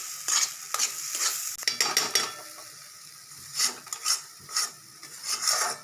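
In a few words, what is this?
stirring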